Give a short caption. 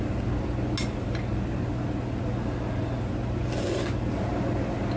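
Ladle clicking lightly against a ceramic bowl and a pot as soup is ladled out: a few small clinks.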